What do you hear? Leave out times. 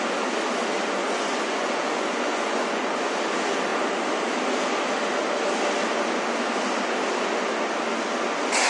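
Steady din of running factory machinery, a dense noise with faint humming tones.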